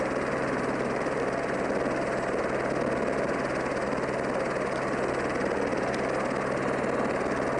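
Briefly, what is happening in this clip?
Eurocopter AS350 Esquilo police helicopter running on the ground with its main rotor turning: a steady, loud turbine and rotor noise with a constant low hum.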